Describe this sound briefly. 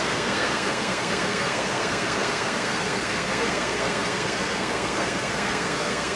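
Steady, even rushing noise of wind and surf, with no single sound standing out.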